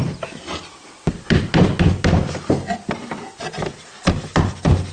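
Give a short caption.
Irwin Quick-Grip one-handed bar clamp being squeezed tight onto a plywood jig, giving sharp clacks and wooden knocks in several quick runs.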